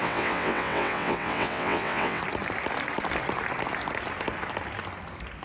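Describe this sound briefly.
Concert audience applauding, many hands clapping steadily.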